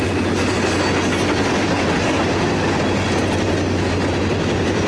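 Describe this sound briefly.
Freight train of covered hopper cars rolling past: a steady rumble of wheels on rail.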